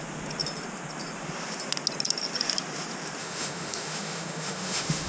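Small sounds of a climber moving on granite: a quick cluster of sharp clicks, like climbing gear knocking, about one and a half seconds in, and a dull thump near the end, over a faint steady hiss.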